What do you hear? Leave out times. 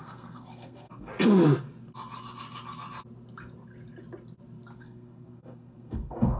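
Manual toothbrush scrubbing teeth, a steady scratchy brushing.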